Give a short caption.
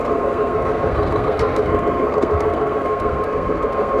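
Battery-electric 3½-inch gauge model diesel locomotive running: a steady electric whine over a low hum from its geared drive motors.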